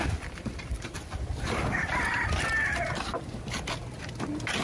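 A rooster crowing once, about two seconds in, over the scraping of shovels spreading wet concrete.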